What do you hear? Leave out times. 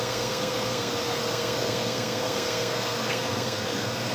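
OTC MIG welder's arc crackling steadily as a bead is laid on a steel T-joint.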